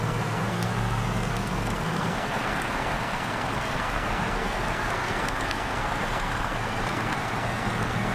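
Steady rush of running stream water and falling rain, with scattered faint drip ticks and a low hum underneath.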